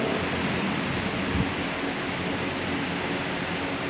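Steady, even hiss of background noise in a mosque prayer hall, with no voice: the congregation stands silently between takbirs.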